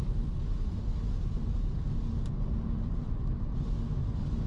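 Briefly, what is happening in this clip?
Audi S5's 4.2 V8 engine and tyres on a wet road, heard as a steady low drone from inside the cabin while cruising.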